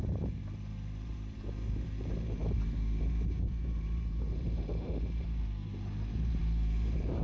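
Takeuchi TB016 mini excavator's diesel engine running under hydraulic load as the machine slews and works its boom and arm, the engine note dipping and picking up again a few times.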